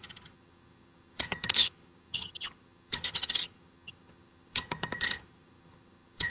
Sound effects > Objects / House appliances
OBJMisc-Blue Snowball Microphone, MCU Bottle Cap, Drop Nicholas Judy TDC
A bottle cap dropping.
bottle, Blue-Snowball, cap, drop, foley, bottle-cap, Blue-brand